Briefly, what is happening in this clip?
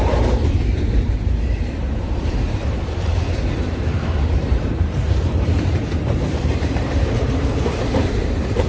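Double-stack intermodal well cars and autoracks of a freight train rolling past close by, a steady loud rumble of wheels on rail.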